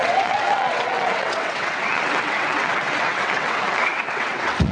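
Theatre audience applauding, a steady clatter of clapping hands. Just before the end, the band's drums come back in with low beats.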